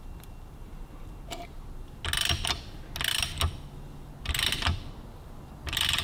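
Socket ratchet handle clicking in four short runs as it turns a stud driver, winding threadlocked studs into the crankcase.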